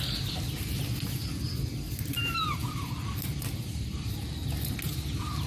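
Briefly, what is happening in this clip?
Chickens clucking faintly in short scattered calls, with sharp snaps and rustles of water spinach stems being picked by hand.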